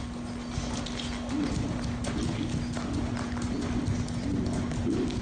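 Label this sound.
horse hooves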